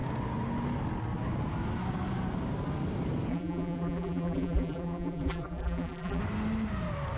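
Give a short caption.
Four-cylinder race car engine running hard from on board, its pitch climbing and falling as it accelerates and lifts through the corners, with other race cars' engines running close by.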